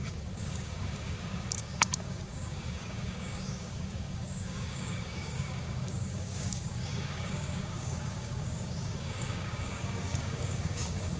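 Outdoor ambience: a steady low rumble with faint, repeated high chirps, and one sharp click about one and a half seconds in.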